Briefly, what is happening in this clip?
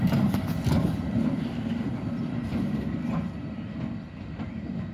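Siemens Vectron electric locomotive running light at low speed: steel wheels rumbling on the rails with a few sharp clicks over the rail joints and points, loudest as it passes and fading as it moves away.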